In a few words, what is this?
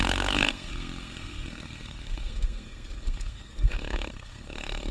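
dirt bike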